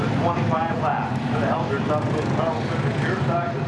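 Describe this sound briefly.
A field of pure stock race cars circling the short track at pace speed, their engines making a steady low drone.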